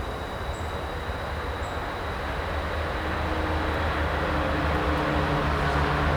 in the woods, the wind, Traffic Sound, Aircraft flying through
Zoom H2n MS +XY